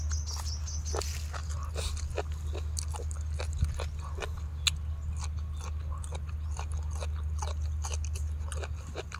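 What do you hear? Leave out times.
Close-up crunchy chewing and biting of raw vegetables, including a raw yardlong bean, with many small crackles and clicks.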